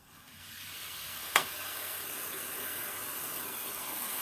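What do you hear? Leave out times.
MAPP gas hand torch being lit: a run of sharp clicks.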